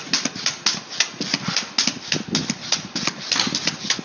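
Pogo stick bouncing on a concrete slab: a quick, uneven run of sharp clacking knocks as it strikes and rebounds.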